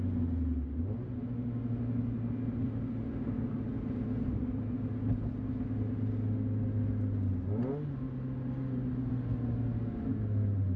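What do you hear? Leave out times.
2000 Mazda Miata's four-cylinder engine running steadily through an Enthuza XR axle-back exhaust, a Magnaflow straight-through muffler on 2.5-inch piping, heard from inside the car while driving.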